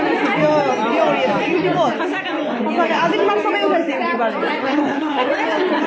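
Several women talking over one another in lively, overlapping conversation.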